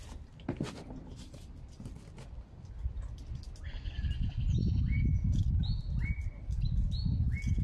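A bird calling in short, clear notes, several times from about four seconds in, each note jumping up in pitch and then holding, over a low rumbling noise that grows louder through the second half.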